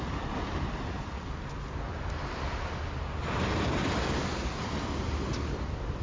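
Small waves washing onto a sandy beach, with one louder surge of surf about three seconds in, over a low rumble of wind on the microphone.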